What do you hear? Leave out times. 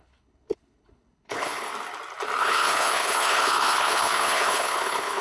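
Overmax X-Hooligan RC car's electric motor and 4x4 drivetrain spinning the wheels in the air under throttle.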